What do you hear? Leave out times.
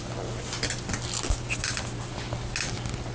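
Newspaper crinkling and rustling in short, scattered crackles, with a few light knocks, as a Burmese python coils around and constricts a kicking rabbit.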